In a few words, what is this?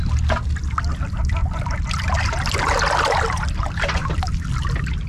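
water lapping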